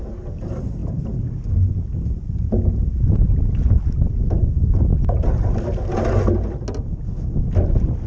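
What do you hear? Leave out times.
Wind buffeting the microphone and waves lapping against a canoe's hull, a steady low rumble with a few scattered small knocks and clicks.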